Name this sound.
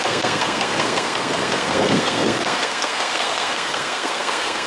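golf putter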